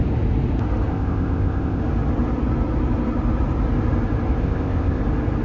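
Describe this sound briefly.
Steady road and engine noise inside the cabin of a Jeep Wrangler Rubicon driving on the highway: a constant low rumble with a steady hum over it.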